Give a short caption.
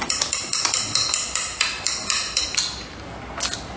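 Chopsticks tapping and scraping against a ceramic rice bowl as the last rice is scooped out. The taps come in long rapid runs of sharp clicks, with a few single knocks between.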